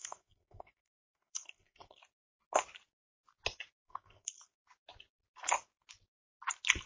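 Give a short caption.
A person chewing soft rice appe (paniyaram).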